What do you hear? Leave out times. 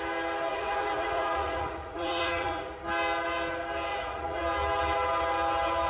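CSX freight locomotive's air horn sounding a multi-note chord for a grade crossing: long blasts, a run of short blasts.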